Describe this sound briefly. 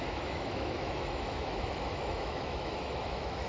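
Jet airliner engines at full power: a Korean Air twin-engine airliner's takeoff roar on the runway.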